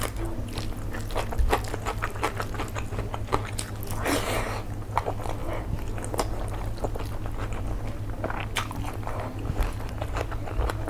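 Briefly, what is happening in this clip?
Close-miked chewing and mouth sounds of a person eating mutton biryani by hand: many short clicks and smacks of chewing and handling the rice, over a steady low hum.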